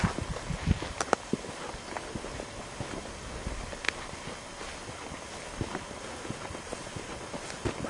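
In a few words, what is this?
footsteps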